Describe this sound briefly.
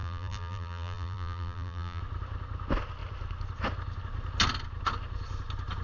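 Turbo Polaris RZR side-by-side driving off-road.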